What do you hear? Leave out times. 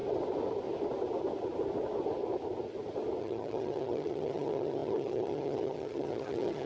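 Strong wind buffeting the microphone over breaking surf: a steady, dense rushing noise with no pauses.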